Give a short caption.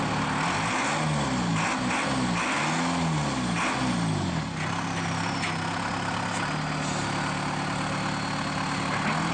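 John Deere 5101E tractor's four-cylinder turbo diesel running as the tractor drives with its front loader.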